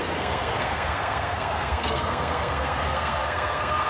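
Steady crowd noise filling a hockey arena, with one short sharp click about two seconds in.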